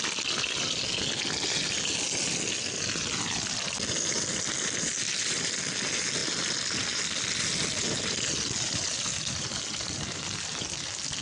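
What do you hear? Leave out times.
Sausages sizzling and frying in a steel pan over a wood fire, a steady dense hiss.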